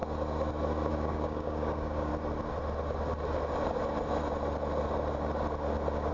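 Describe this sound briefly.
Car engine running steadily with road noise, as heard on the move, with no revving.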